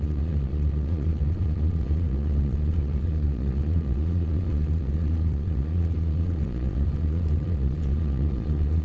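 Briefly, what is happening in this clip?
Steady low cabin rumble of a jet airliner in flight: engine and airflow noise heard from inside the cabin at a window seat, with a faint steady high whine above it.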